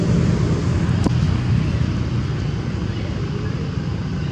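Steady low rumble of outdoor background noise, slowly fading, with a single sharp click about a second in.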